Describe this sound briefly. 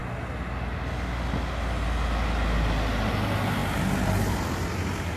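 A motor vehicle driving past.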